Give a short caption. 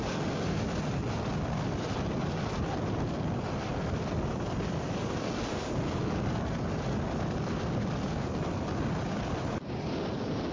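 Storm wind blowing on the microphone over heavy surf breaking against a rocky jetty, a steady, loud, even rush.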